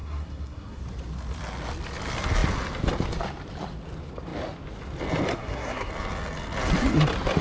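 Talaria electric dirt bike ridden over a bumpy forest dirt trail: a rough, steady noise of tyres on dirt and roots, broken by several knocks from the bumps, with no engine note.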